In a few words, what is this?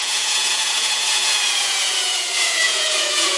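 band saw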